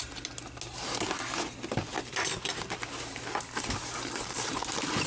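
Plastic shrink-wrap on a cardboard box being slit with a box cutter and handled: irregular small crackles, clicks and taps.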